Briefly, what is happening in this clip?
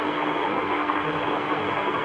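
Steady background hiss with a constant low hum, unchanging throughout: the room and recording noise of a pause with no speech.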